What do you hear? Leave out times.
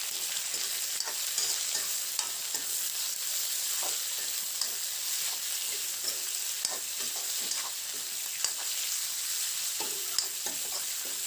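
Food frying in oil in a metal kadai, sizzling steadily while a metal ladle stirs and scrapes the pan.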